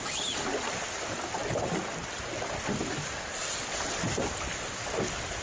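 Choppy water slapping against a small boat's hull in irregular splashes, with wind buffeting the microphone. Twice there is a brief high-pitched whine.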